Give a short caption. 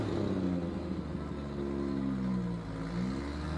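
Nissan Skyline R32's engine running and being revved, its pitch rising and falling several times, inside a concrete parking garage.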